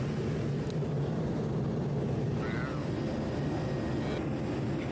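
Steady, loud low-pitched cabin noise of a jet airliner in flight: engine and airflow noise heard from inside the passenger cabin, unchanging throughout.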